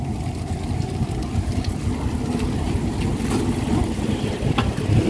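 Wind rumble on the microphone of a camera riding a bicycle along a concrete lane, a steady low noise with a few light clicks.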